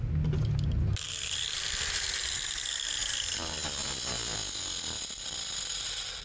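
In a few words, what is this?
angle grinder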